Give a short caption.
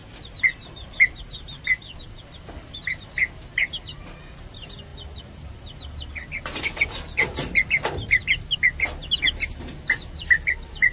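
Young chickens peeping.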